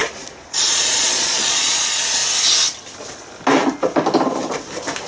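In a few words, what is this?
aerosol spray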